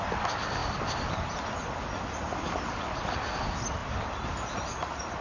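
Outdoor ambience: a steady background hiss with faint, short bird chirps and a few small clicks.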